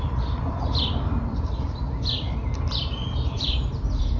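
A bird chirping, faint short falling chirps repeated about every half second.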